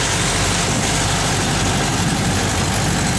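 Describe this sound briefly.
Engine of a passenger motor boat running steadily, heard on board with a low hum under a constant hiss of wind and water.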